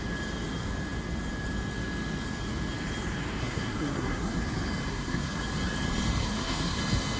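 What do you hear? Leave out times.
Steady engine drone from emergency vehicles.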